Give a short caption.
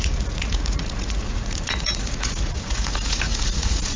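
Egg and rice frying in a hot pan, sizzling, with a wooden spoon clicking and scraping as it stirs them.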